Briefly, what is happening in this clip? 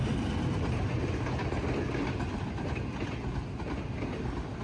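A Pakistan Railways GEU20 diesel-electric locomotive passing at speed at the head of an express.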